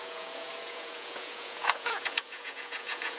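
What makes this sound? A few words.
ratchet wrench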